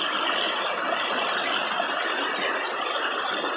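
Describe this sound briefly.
Shallow rocky stream flowing over stones, a faint, steady rushing trickle.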